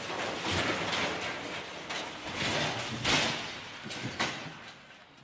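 Steel lattice crane toppling and crashing to the ground: a long rumbling metal clatter with several heavy impacts, dying away near the end.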